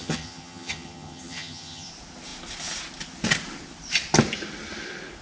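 A few short, sharp knocks and clicks of handling noise in a workshop, the loudest two about three and a half and four and a half seconds in, with quiet room tone between them.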